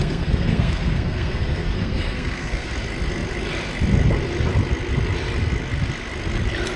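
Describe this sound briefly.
Wind rushing over the microphone and tyres rumbling on asphalt as a bicycle rolls along a paved path, with a few sharp ticks.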